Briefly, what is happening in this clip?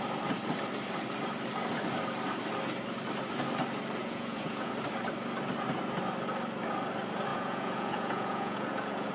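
Small engine of a 7¼-inch gauge miniature railway locomotive running with a steady hum.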